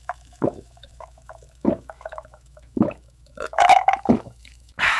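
Cola being gulped down: four or five separate swallows about a second apart, then a breathy exhale near the end.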